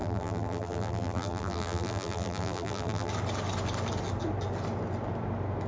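Steady low hum of a wall-mounted air conditioner running, with faint rustling and light clicks as a plush doll is handled.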